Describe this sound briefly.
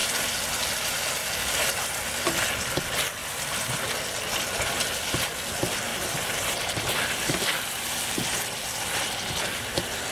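Tomatoes and onions sizzling steadily in a hot pan in a thin sauce just loosened with a little water, with the clicks of a plastic slotted spatula stirring and scraping the pan now and then.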